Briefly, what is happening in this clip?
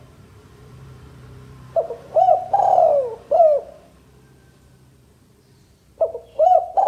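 Male spotted dove cooing.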